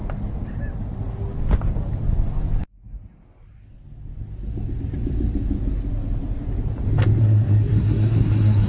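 A classic car's engine running with a low rumble at slow speed, growing stronger near the end as the car rolls past. The sound drops out suddenly for about two seconds partway through, then fades back in.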